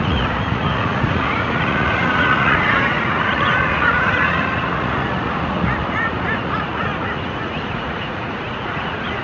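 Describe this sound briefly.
A packed common guillemot breeding colony calling.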